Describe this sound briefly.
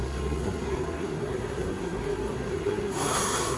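Hiroden 650-series streetcar pulling away slowly.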